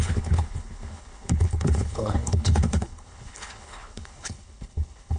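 Computer keyboard typing: irregular keystroke clicks as code is entered.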